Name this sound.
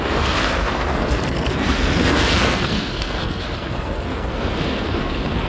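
wind noise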